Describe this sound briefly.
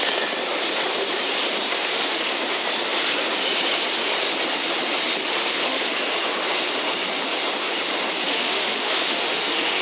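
Container freight train hauled by an EF210 electric locomotive passing close by: a steady loud rush of steel wheels on rail with the clickety-clack of wagons over rail joints.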